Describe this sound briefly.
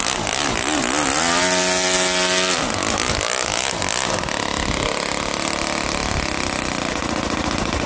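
Small engine of a radio-controlled model airplane running on the ground.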